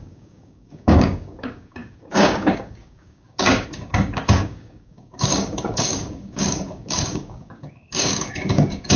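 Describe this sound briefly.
Chainsaw being handled and taken apart: irregular bursts of plastic and metal clattering and clicking as its bar, chain and side cover are worked loose, with short pauses between.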